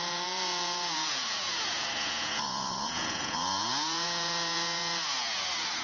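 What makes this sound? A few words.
chainsaw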